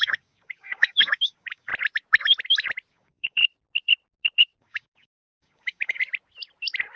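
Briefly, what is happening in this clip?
Quail calling over and over: short, high, clipped notes in clusters, some in quick runs of three to five notes, with brief pauses between bouts.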